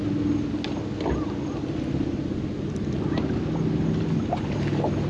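Electric trolling motor on a bass boat humming steadily, its pitch dropping a little about halfway through, with a few faint clicks over it.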